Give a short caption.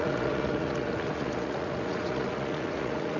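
Steady diesel engine drone of inland river barges under way, a constant hum of several tones over a steady rushing noise.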